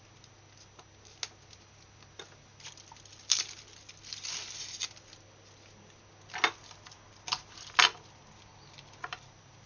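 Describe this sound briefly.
Dry, papery outer leaves being torn and stripped off scallion stalks by hand, in short rips and rustles scattered throughout.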